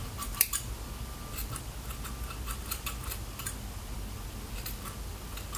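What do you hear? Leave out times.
Scissors snipping through wet hair.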